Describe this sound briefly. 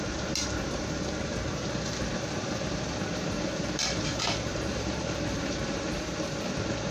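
Shredded bamboo shoots and shrimp cooking in a metal wok: a steady sizzling hiss, with a few sharp clinks against the wok.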